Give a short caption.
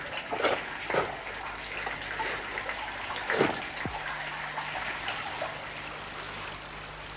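Water trickling in a cave.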